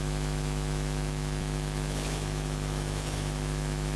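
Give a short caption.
Steady electrical mains hum with hiss from an open microphone line, no speech.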